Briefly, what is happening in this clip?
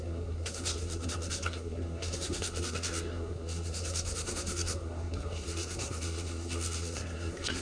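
Hand tools working a small wooden carving: a few light clicks and cuts.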